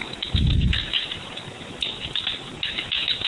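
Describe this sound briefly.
Typing on a computer keyboard: irregular runs of light key clicks.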